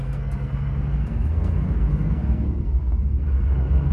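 Toyota 12H-T turbo-diesel inline-six of a 1987 Land Cruiser HJ60 running as the truck drives along, a steady low drone. About one and a half seconds in, the engine note shifts and rises.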